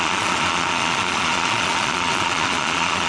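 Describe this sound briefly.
A heavy vehicle engine idling steadily, with a steady tone running on top.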